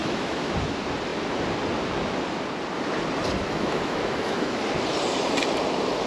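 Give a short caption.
Steady rushing of a fast-flowing river, with some wind on the microphone.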